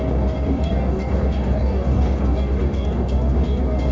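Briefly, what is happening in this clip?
Loaded freight cars (boxcars, centerbeam lumber flats and covered hoppers) rolling past close by.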